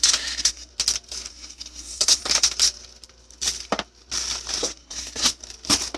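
Plastic bubble wrap around a parcel being handled and squeezed, crinkling and crackling in quick, irregular sharp bursts.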